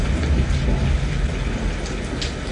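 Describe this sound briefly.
Rain falling.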